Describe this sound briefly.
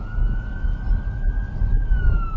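Ambulance siren on a slow wail: each cycle rises quickly.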